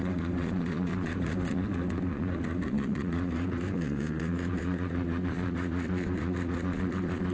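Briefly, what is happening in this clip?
Vehicle engines running steadily, with one engine's pitch repeatedly rising and falling as it is revved up and let back down, over and over.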